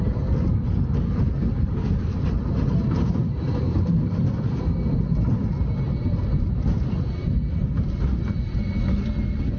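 Small children's roller coaster train running along its steel track, a steady low rumble of the wheels and cars heard from on board.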